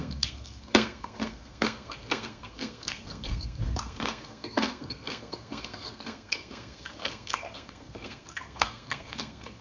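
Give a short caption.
Close-miked eating of goat trotters (mutton paya) in gravy with rice.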